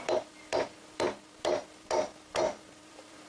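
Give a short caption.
Hammer blows on a socket used as a drift, driving a new rear wheel bearing into the hub of a Honda CBR1000F wheel.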